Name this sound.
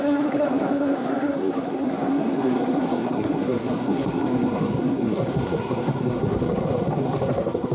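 freight train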